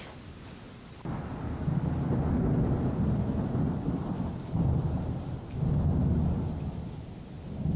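Thunderstorm: low rolling thunder over rain, coming in suddenly a little under one and a half seconds in and swelling four times.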